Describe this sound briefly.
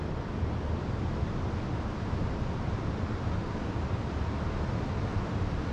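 Steady wind rushing over the microphone, with a low, uneven rumble of buffeting under it.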